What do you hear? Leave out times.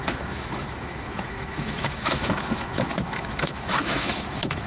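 Toyota RAV4's hard plastic rear console cover being handled and pressed into place, giving scattered sharp clicks and snaps as its clips seat.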